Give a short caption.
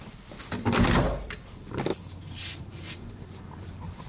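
Handling noise.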